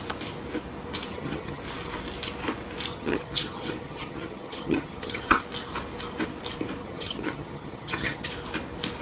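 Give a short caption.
Close-up crunching and chewing of frozen ice blocks coated in matcha and milk powder: a steady run of irregular sharp crackles as the ice breaks between the teeth.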